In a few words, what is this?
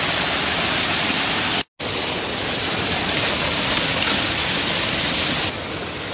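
water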